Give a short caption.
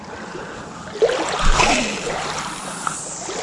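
Spinning rod and reel being handled at the water's edge.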